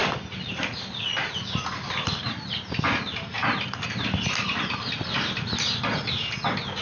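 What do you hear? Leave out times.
Chicks peeping over and over in short falling chirps.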